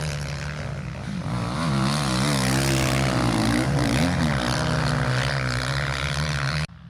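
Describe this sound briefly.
Motocross bike engines revving hard through corners.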